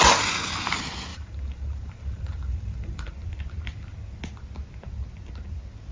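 A long wooden match struck once on the striker strip of a matchbox: a sharp scrape about a third of half a second in, then the head flaring with a hiss for about a second. Faint small crackles and clicks follow as the match burns.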